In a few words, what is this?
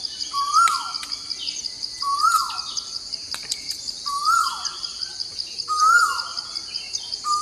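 bird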